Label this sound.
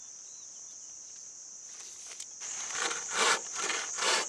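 saw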